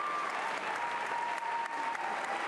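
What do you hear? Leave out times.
Large theatre audience applauding steadily, many hands clapping at once.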